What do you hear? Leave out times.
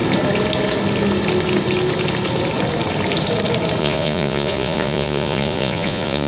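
Breaded chicken nuggets deep-frying in hot oil in a pan: a steady sizzle with many small pops.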